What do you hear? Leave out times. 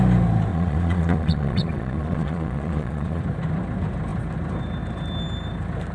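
Vehicle engine running steadily under way, with road noise.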